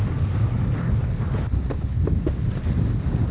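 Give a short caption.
Wind buffeting the microphone of a kitesurfer's body-mounted camera as the board skims across choppy sea.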